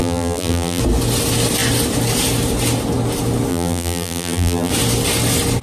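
Chicken and bok choy sizzling steadily inside a covered aluminium pot on the stove, over a low steady hum, with two dull thumps, about half a second in and near the end.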